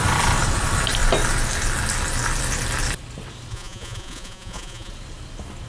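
Sauce sizzling and bubbling in a pot on a stove, with a sharp clink just after the start. The sizzling cuts off abruptly about two and a half seconds in, leaving quiet room tone.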